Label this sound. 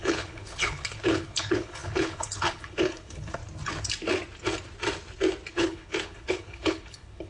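ice chewing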